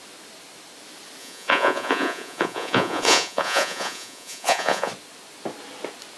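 Handling noise from unboxing a camera filter: a run of small clicks, knocks and scrapes as the filter, its lens cap and the presentation box are handled, starting about one and a half seconds in. One sharp click just past halfway is the loudest, and a few light clicks follow near the end.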